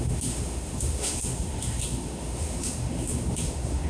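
A squirrel gnawing through an acorn shell: irregular crisp clicks, about a dozen, over a low rumble.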